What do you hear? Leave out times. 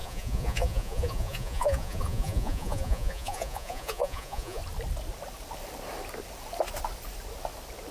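Small waves lapping and plopping against rocks at a lake's edge.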